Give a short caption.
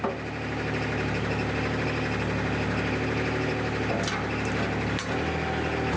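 Mini excavator engine running steadily while the bucket and homemade steel thumb are worked, with a few knocks and clanks as they handle a wooden post and a steel ladder.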